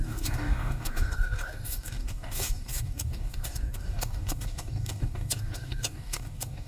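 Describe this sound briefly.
Close-miked eating of spicy instant noodles: slurping strands in and chewing, with many sharp wet mouth clicks.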